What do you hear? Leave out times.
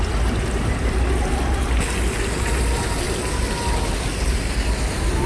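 Water flowing across and spilling over the edges of a black stone water-table fountain onto pebbles, a steady trickling wash. A constant low rumble runs underneath.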